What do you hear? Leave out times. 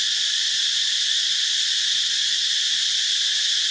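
Steady, high-pitched drone of an insect chorus that never varies or breaks.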